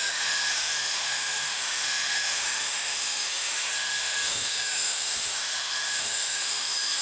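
Handheld angle grinder sharpening the steel cutting blades of a machine's rotor: the disc grinds steadily against the metal with a constant hiss and a thin steady whine, holding an even pitch and load throughout.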